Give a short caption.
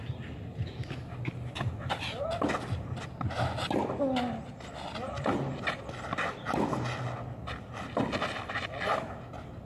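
Tennis rally on a clay court.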